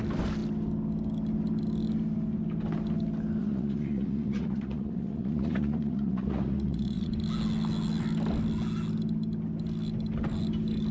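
A fishing boat's engines idling with a steady, even drone, with scattered light clicks and knocks over it.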